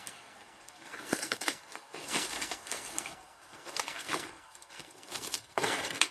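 Footsteps crunching over debris, a run of irregular crackling steps that grows louder near the end.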